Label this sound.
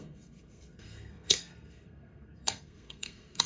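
drink can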